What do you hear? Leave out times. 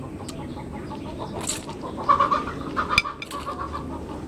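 A person slurping Samyang spicy instant noodles off chopsticks. Soft wet mouth clicks come first.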